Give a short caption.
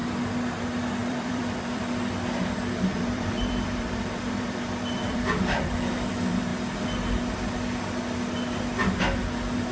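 Haas CNC vertical mill running a Renishaw probing cycle.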